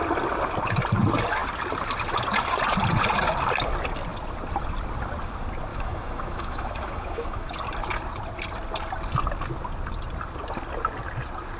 Brett Avenue, Takapuna, Auckland, New Zealand - Sea waves into lava log hole
Recorded with directional mic inside a lava hole by the beach, outer edge of the hole. Sounds of walkers in the distance.
26 August 2020, 14:56